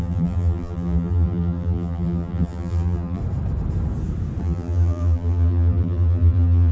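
A car driving, with a steady low rumble of engine and road noise.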